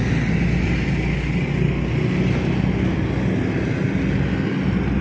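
Steady street traffic noise with a motor vehicle engine running.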